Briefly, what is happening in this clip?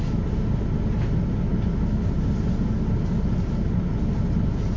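Mercedes-Benz Citaro articulated bus idling at a stop: a steady low diesel engine rumble.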